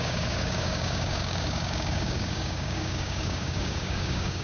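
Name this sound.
tractor engine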